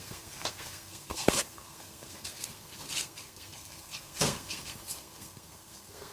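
A Bichon Frisé puppy and a ferret play-wrestling on a bedspread make faint scuffling and rustling with scattered short, soft sounds. The loudest comes about four seconds in.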